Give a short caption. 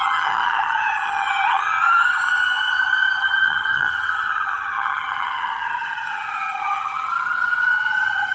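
Emergency-vehicle sirens wailing, at least two overlapping, each sweeping up and down in pitch.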